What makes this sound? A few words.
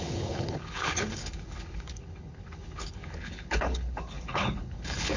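metal clinks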